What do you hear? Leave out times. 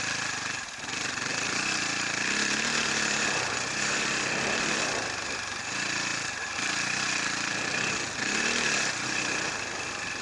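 Enduro motorcycle engine running under changing throttle, its pitch rising and falling again and again as the bike rides a snowy trail, with a steady high whine over it.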